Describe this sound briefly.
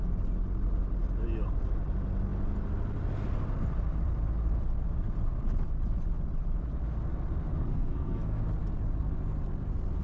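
Diesel engine and road noise heard from inside the cab of a Mercedes-Benz Sprinter van driving through town. The steady low engine hum shifts in pitch a few times as the van changes speed.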